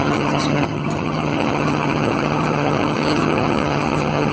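Steady rushing noise with a few faint ticks.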